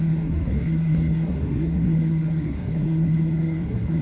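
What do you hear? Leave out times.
Cabin noise of a Boeing 737-800 rolling out on the runway after landing: a steady rumble.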